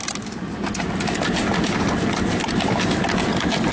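A large deer, its head in through a car window, chewing and crunching feed pellets and nosing around. It makes a quick, irregular run of clicks and crunches over a snuffling rustle.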